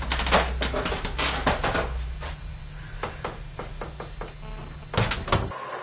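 A bedroom door's handle and latch being worked and the door eased open: a series of small clicks and knocks over a low hum, which cuts off suddenly near the end.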